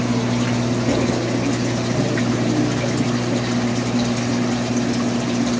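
Home aquarium's air pump and filter running: a steady bubbling and splashing of water over a steady low electric hum.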